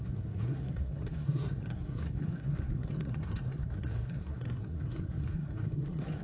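Steady low rumble of a vehicle's engine and tyres, heard from inside the moving vehicle, with a few faint clicks.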